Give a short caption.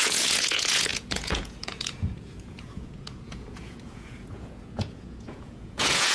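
Foil wrappers of 2022 Bowman Jumbo baseball card packs crinkling and tearing as packs are ripped open and the cards handled.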